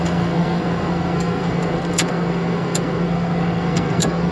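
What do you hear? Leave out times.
A steady low hum of background machinery, with a few scattered light clicks and taps from the ignition switch housing being handled and fitted back onto the steering column.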